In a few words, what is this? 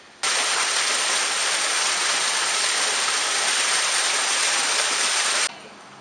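waterfall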